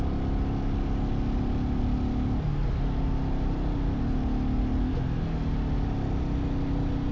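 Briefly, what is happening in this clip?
Royal Enfield Meteor 350's single-cylinder engine running at road speed, mixed with a steady rush of air.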